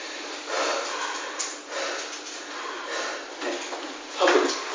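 A person breathing audibly in and out, several soft breaths in a row: steady breathing kept up while holding a rifle on aim rather than holding the breath.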